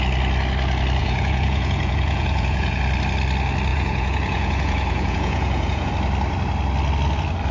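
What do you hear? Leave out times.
Mercedes diesel engine running hard at steady revs.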